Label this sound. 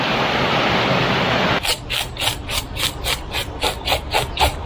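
scraping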